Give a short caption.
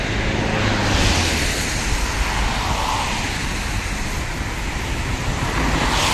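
Road traffic on a multi-lane road: a steady rush of tyre and engine noise, with cars swishing past.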